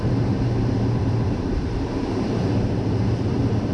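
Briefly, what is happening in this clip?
Steady running noise of a passenger train rolling slowly, heard from a carriage window: a constant low hum under a rumbling rush.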